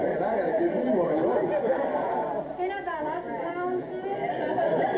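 Overlapping chatter of a roomful of people talking at once, no single voice clear.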